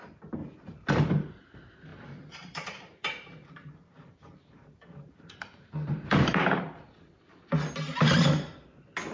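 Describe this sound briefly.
Aluminium profile rails of a Festool MFS router template being slid, clamped and knocked against each other on the workbench as the template is set to size: scattered clacks and short scraping clatters.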